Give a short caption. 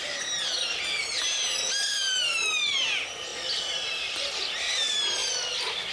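Several birds singing at once in a park chorus: a dense run of quick, high, falling whistled notes.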